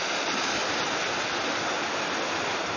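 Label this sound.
waves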